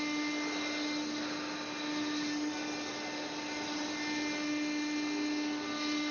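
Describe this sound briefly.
CNC stone-router spindle running at a steady pitch while its engraving bit grinds into a wet marble slab, a constant hum with higher whining overtones over a gritty hiss.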